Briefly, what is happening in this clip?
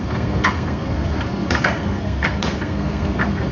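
Indesit IDC8T3 condenser tumble dryer running with its door open: a steady motor and drum rumble with a low hum as the clothes tumble.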